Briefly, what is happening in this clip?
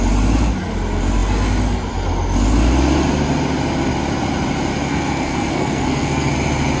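Heavy diesel engine of earthmoving or logging machinery running under load, its note rising and falling repeatedly as it is revved and eased off.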